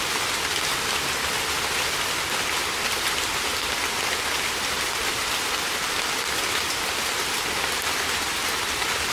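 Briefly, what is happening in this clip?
Steady rain falling, an even hiss with many scattered sharper drop ticks.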